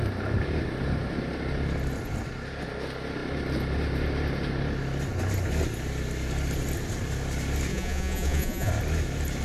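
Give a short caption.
Hero Xpulse 200 motorcycle's single-cylinder engine running on an off-road ride.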